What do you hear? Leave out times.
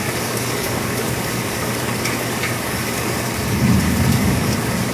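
Steady rain falling in a thunderstorm.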